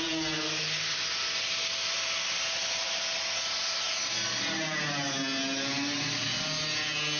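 Small electric angle grinder grinding the steel roof panel of a car body: a steady high whine over harsh grinding noise. The motor's pitch sags and recovers about halfway through as the disc is pressed into the metal.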